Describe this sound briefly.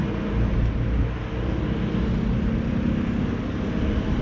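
Continuous low rumble of riding noise from a Xiaomi Mi Pro 2 electric scooter moving along a city road, with car traffic around it.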